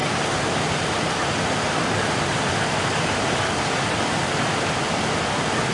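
Steady low rumble of fire apparatus engines running, with no change in level.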